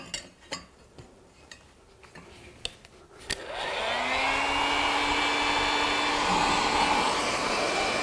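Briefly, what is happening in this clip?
A few light taps and clicks.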